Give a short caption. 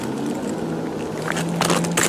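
Scattered clicks and clatters of a wooden ice-fishing tip-up being handled and set on the ice beside the hole.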